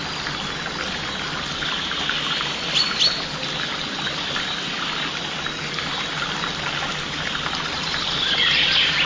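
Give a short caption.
Shallow, clear stream trickling and babbling steadily over pebbles and stones, with short bird chirps now and then.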